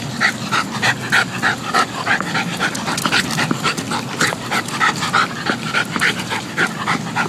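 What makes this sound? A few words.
dog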